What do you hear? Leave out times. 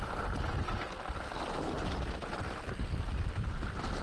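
Orbea Rallon enduro mountain bike riding fast down a rough moorland trail: wind rushing over the helmet-camera microphone, with the tyres and bike rattling over the ground.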